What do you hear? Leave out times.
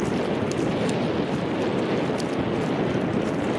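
Wind buffeting the microphone: a steady, loud rumbling rush with scattered faint ticks.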